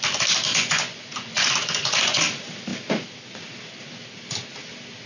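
Computer keyboard typing in quick runs of keystrokes for about two and a half seconds, then two single clicks.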